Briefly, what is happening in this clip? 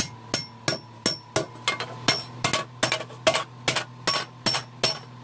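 Blacksmith's hand hammer striking a red-hot iron plate on a small iron anvil block, each blow with a short metallic ring.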